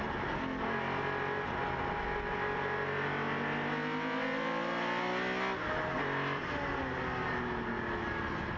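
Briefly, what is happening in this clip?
Porsche 911 RSR's flat-six racing engine heard from inside the cockpit, revving hard through the gears, its pitch climbing with each gear and falling sharply on downshifts and braking into corners. The engine is one that its driver says was not running at full strength.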